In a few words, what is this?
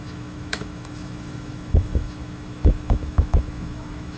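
clicks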